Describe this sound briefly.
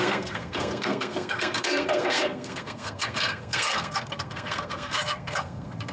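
Socket ratchet clicking in repeated back-and-forth strokes, tightening a band clamp around an exhaust heat shield and pipe to stop the shield rattling.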